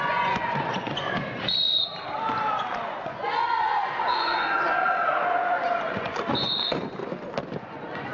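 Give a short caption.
Live basketball game sound in a gym: a ball bouncing on the hardwood, short high sneaker squeaks a few times, and players and spectators calling out.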